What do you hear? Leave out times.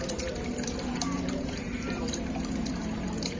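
Water trickling and dripping steadily, with many small drip ticks over a low steady hum.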